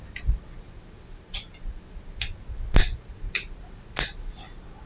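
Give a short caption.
Scattered sharp clicks and light taps of small tools and a phone being handled while an iPhone SE (first generation) is taken apart: screwdriver and pry tools working around the phone as its display is pried up from the frame.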